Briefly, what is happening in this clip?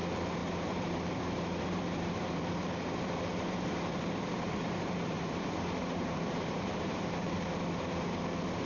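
Cessna 150's Continental O-200 four-cylinder engine and propeller running steadily in flight, one even drone at an unchanging pitch, heard from inside the cabin.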